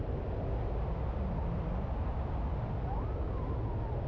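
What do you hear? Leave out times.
Wind rushing over the microphone of a wrist-mounted camera under an open parachute canopy: a steady, loud low rumble with hiss above it.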